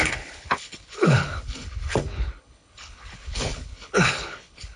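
Stone knocking and scraping against stone as a heavy flat stone is handled and set into wet mortar on top of a stone wall. There are a few sharp knocks and short grunts of effort.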